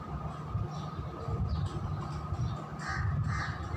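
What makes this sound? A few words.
bird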